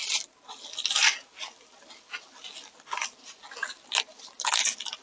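Scissors snipping and plastic bubble wrap crinkling and rustling as it is cut and pulled off a small ceramic piece. The sound comes in short irregular crackles, loudest about a second in and near the end.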